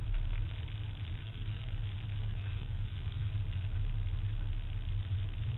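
Car engine running steadily, heard from inside a moving car's cabin as a low, even rumble.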